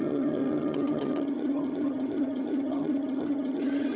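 Radio-controlled model tank's sound unit playing a steady engine-idle hum through its small speaker, with a few quick clicks about a second in and a short hiss near the end.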